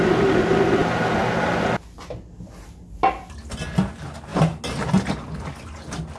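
A countertop blender runs steadily while puréeing chilli-and-garlic kimchi seasoning, then stops abruptly about one and a half seconds in. After that, salted napa cabbage halves are turned over by hand in a steel bowl of brine in a sink, with water sloshing and a few splashes and knocks against the bowl.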